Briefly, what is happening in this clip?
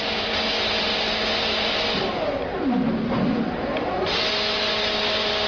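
Automatic spray-painting machine.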